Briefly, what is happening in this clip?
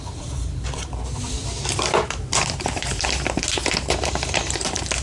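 Clear plastic bag around a wireless mouse crinkling as it is handled and opened.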